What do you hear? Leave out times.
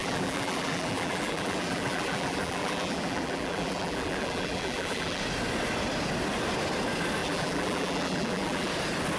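Freight train's open-top hopper cars rolling steadily past, steel wheels clacking over the rail joints, with a faint high wheel squeal wavering in and out.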